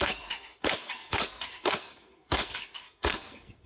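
A rapid string of seven gunshots, spaced about half a second to three quarters of a second apart, fired at steel targets. Each shot carries a short metallic ring from hit steel.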